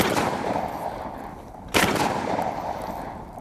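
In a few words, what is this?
shotgun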